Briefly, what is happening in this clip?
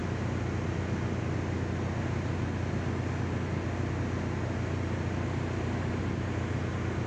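Ship's engine-room machinery running: a steady, loud drone with a low hum and no breaks.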